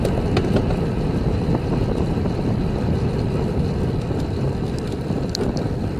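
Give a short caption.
Steady wind rush and tyre noise on the microphone of a camera mounted on a moving road bicycle, easing slightly as the bike slows, with a few faint clicks.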